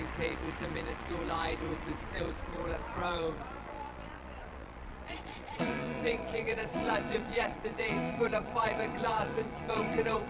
Kiosque à musique - Canebière
A Band of Buriers / Happening N°1 / Part 9
Marseilles, France